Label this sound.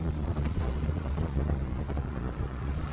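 wind noise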